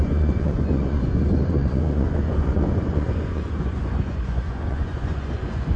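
A 4WD vehicle driving over beach sand, heard from inside the cabin: a steady low rumble of engine and tyre noise.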